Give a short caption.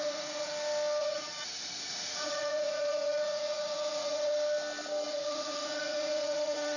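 CNC router spindle whining steadily as its bit cuts grooves into a wooden board, over a hissing cutting noise.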